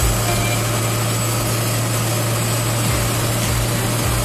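First-generation Dodge Ram's 12-valve Cummins inline-six diesel heard from inside the cab while driving: a steady low drone over road rumble.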